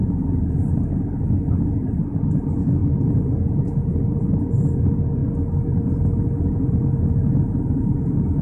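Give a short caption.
Steady cabin noise inside an Airbus A320 on approach: a loud, even rush of airflow and jet engines.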